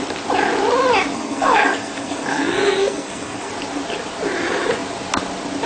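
Siberian kittens mewing, about five short high calls that rise and fall in pitch. A single sharp click comes about four and a half seconds in.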